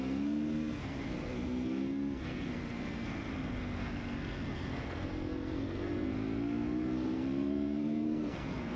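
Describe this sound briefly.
Dirt bike engine revving up through the gears and dropping back, over and over, as the bike rides along.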